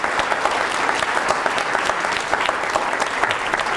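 A lecture-hall audience applauding: many hands clapping steadily.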